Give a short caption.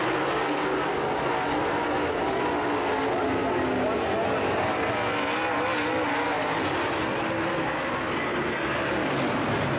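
A pack of dirt-track modified race cars racing, several V8 engines running at once and rising and falling in pitch as the cars rev through the turns and pass by.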